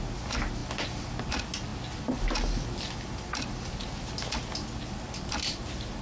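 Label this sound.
clock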